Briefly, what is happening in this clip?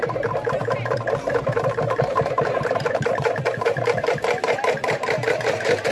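Traditional Langoron dance of Matupit Island, Papua New Guinea: a group of men chanting together over a fast, even percussive clatter.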